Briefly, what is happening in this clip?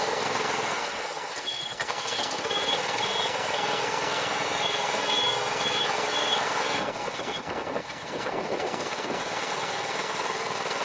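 Diesel engine of an Iseki TJV semi-crawler tractor running steadily under way, with a continuous mechanical rattle from the machine.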